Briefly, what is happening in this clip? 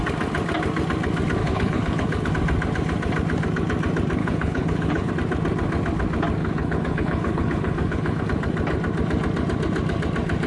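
Two-wheel walking tractor's diesel engine running steadily with a fast, even chugging as it pulls a load through flooded paddy mud.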